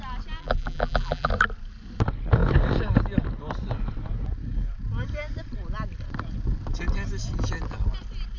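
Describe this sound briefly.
Sea water sloshing and splashing around a camera held at the surface.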